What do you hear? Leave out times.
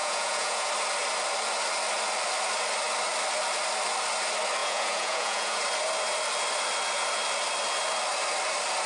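Small electric transfer pump running steadily, pushing propylene glycol antifreeze through hoses into a hot-water heating system while air is purged from the loop.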